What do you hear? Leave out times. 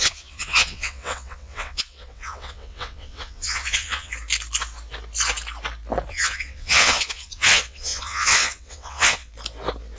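Ice being bitten and chewed close to a clip-on microphone: clusters of sharp crunches, the hard frosted ice cracking between the teeth, with short gaps between bites.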